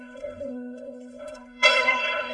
Rue du Maréchal Foch, Brillon, France - Brillon (Nord) - église St-Armand
Brillon (Nord)
église St-Armand
Volée cloche aigüe
Hauts-de-France, France métropolitaine, France, 15 March, 14:00